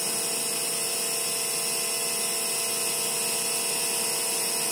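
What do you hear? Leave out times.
CNC milling machine spindle motor on a variable speed drive, whining as it speeds up toward a commanded 4000 rpm, holding a steady pitch.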